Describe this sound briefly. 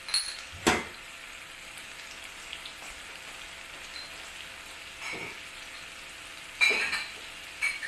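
Shrimp frying in a nonstick pan: a steady low sizzle, with a dozen or so sharp clicks and pops scattered through it.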